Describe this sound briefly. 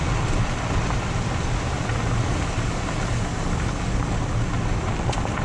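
Steady rumble of a car driving along a road, engine and tyre noise with a few faint ticks.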